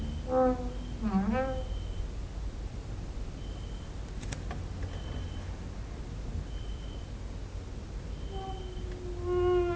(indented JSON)
{
  "title": "Mladinska, Maribor, Slovenia - late night creaky lullaby for cricket/12",
  "date": "2012-08-19 23:30:00",
  "description": "cricket outside, exercising creaking with wooden doors inside",
  "latitude": "46.56",
  "longitude": "15.65",
  "altitude": "285",
  "timezone": "Europe/Ljubljana"
}